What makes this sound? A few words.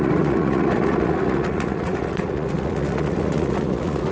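car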